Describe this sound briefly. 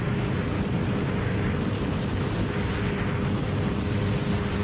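Motorcycle engines running at a steady cruising speed, with heavy wind rush on the microphone of a bike-mounted camera.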